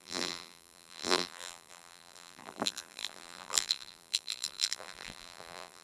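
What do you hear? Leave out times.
Handling noises: scattered clicks, scrapes and rustling.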